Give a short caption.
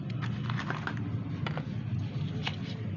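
Scattered light plastic clicks and taps from handling an HP 80A toner cartridge's drum section with its replacement OPC drum.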